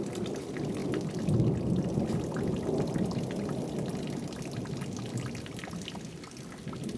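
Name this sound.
thunderstorm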